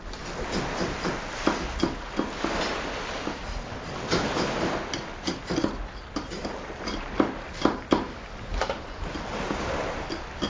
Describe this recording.
Small fishing village, Small pier, Sound of the waves, Zoom H6+ Rode NT4